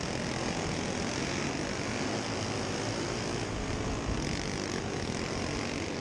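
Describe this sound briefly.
Racing go-kart engines running at race pace on a dirt track, a loud, steady engine drone with no letup.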